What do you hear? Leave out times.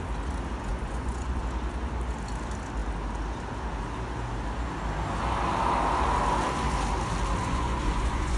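Road traffic passing.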